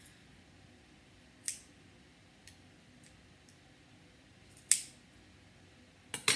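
Scissors snipping yarn: single short snips about one and a half and four and a half seconds in, then a quick double snip near the end, with quiet handling in between.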